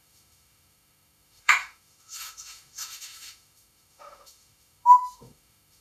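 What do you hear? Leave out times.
African grey parrot calling from its cage.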